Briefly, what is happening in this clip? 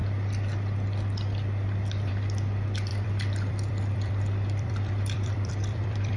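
Close-up chewing of a mouthful of pounded santol salad with fresh shrimp: wet mouth sounds and many small scattered clicks. A steady low hum runs under it all and is the loudest sound.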